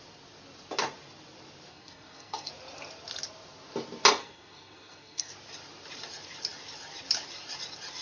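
Wire whisk mixing thick flour-and-egg batter in a stainless steel bowl, the metal whisk clinking against the bowl in scattered, irregular taps. The loudest clink comes about halfway through.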